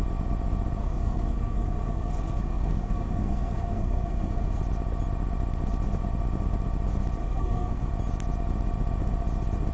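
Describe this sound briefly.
Steady drone of a Halley Apollo Fox microlight's engine and propeller in flight, heard from inside the cockpit: a deep rumble with several steady tones above it, unchanging throughout.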